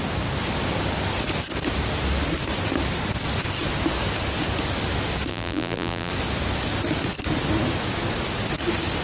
Handing a plastic bottle in a small room~